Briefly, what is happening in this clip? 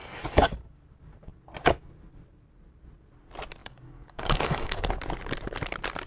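Clear plastic packaging bags crinkling and rustling as toy parts are unpacked.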